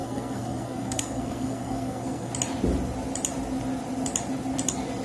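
Computer mouse button clicking about six times, two of the clicks in quick succession near the end, with a soft low thump about halfway through. Under it runs a faint steady hum.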